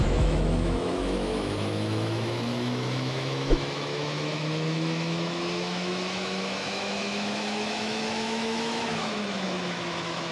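Honda Civic Type R FL5's turbocharged 2.0-litre four-cylinder, on its stock airbox and a Milltek exhaust, making a full-throttle baseline pull on a chassis dyno. The revs climb steadily for about eight seconds, then drop away as the throttle is lifted near the end. There is a brief click about three and a half seconds in.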